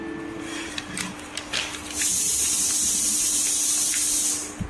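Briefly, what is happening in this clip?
A sheet of origami paper being handled and creased between the fingers. There are a few light crinkles.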